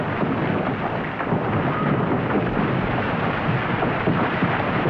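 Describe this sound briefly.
Suitcase-sized ore rocks rumbling and clattering down a chute through a hanging curtain of heavy chains into a jaw crusher's hopper: a dense, steady rumble full of small knocks.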